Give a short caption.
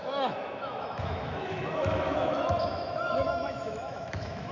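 Basketball being dribbled and bounced on a wooden sports-hall floor during play, the bounces echoing in the large hall, with players' shouting voices over it.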